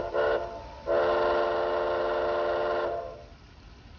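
Steam whistle of a Bachmann Spectrum 2-6-0 large-scale model locomotive, a Soundtraxx sound-decoder sample played through the engine's onboard speaker: two short toots, then one long blast of about two seconds that fades out.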